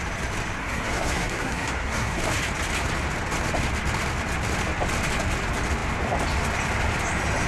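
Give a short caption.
Steady road and engine noise heard from inside a moving vehicle's cabin, with scattered faint squeaks and rattles.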